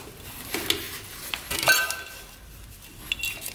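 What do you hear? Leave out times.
Hand tools and metal engine parts clinking and clanking irregularly as the cylinder head is worked off a Polaris Sportsman 500 ATV engine.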